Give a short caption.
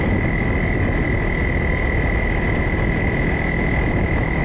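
Off-road vehicle riding along a forest trail: a constant rumble of engine and wheels with a steady high-pitched whine over it.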